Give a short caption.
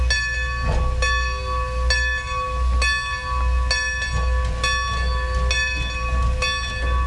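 Steam whistle of Strasburg Rail Road No. 90, a 2-10-0 steam locomotive, sounding for a road crossing.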